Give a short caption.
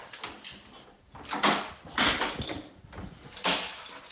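Interior panel doors being handled and pulled open: a series of sharp knocks and rattles.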